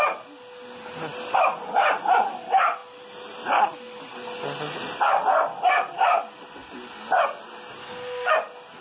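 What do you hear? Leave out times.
Beagle–German Shepherd mix puppy barking over and over, in quick runs of two to four barks with short gaps between, over a faint steady hum.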